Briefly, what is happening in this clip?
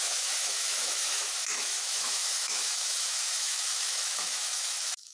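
Ground masala paste hitting hot oil in a kadai.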